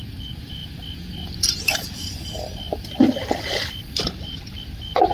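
A few sharp knocks and crunches, the loudest just past halfway and another near the end, over faint steady insect chirping at about four pulses a second.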